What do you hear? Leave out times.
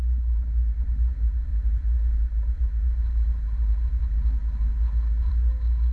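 Steady low rumble of a 1990 VAZ 21063 with its 1300cc four-cylinder engine, driving slowly along a rutted dirt track, picked up by a camera mounted outside on the car.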